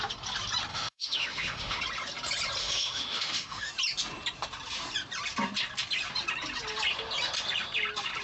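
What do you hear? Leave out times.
A flock of budgerigars chattering, with many short squawks and chirps overlapping.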